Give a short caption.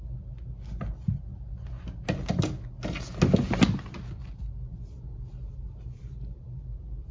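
A cat pawing and batting at a toy mouse on a hardwood floor: irregular scuffs, scrapes and knocks.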